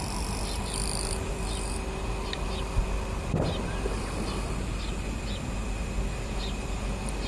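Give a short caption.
Insects calling steadily in summer fields: a thin unbroken high tone.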